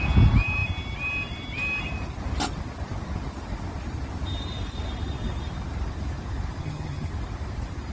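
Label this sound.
level crossing alarm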